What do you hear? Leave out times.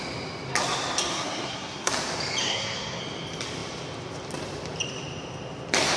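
Badminton doubles rally.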